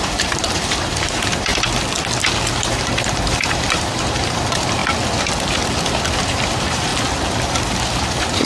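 Light rain: scattered sharp ticks of raindrops striking nearby surfaces, thickest in the first half and sparser later, over a faint steady low hum.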